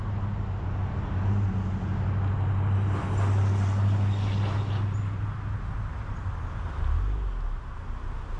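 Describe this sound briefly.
Car driving on city streets: a steady low engine hum with tyre and road noise.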